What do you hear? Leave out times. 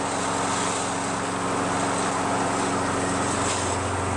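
Briggs & Stratton single-cylinder engine of a Toro Recycler walk-behind mower running steadily.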